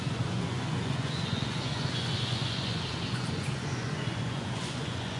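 Steady outdoor background noise: a constant low rumble with a high hiss over it, and a couple of faint clicks past the middle.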